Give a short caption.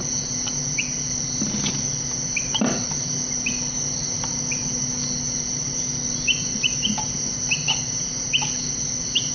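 Steady high-pitched insect chirring.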